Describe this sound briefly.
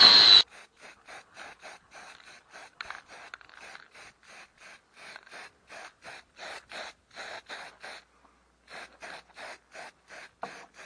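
Handheld angle grinder grinding down a weld bead on steel, with a steady whine over the grinding.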